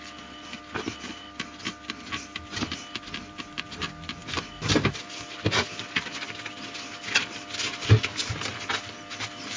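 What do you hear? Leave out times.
Scissors snipping and hands handling a rubber bicycle inner tube being fitted around a plywood wheel: a scattered run of small clicks, snips and rubbing, with a few louder knocks, over a faint steady hum.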